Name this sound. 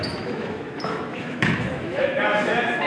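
basketball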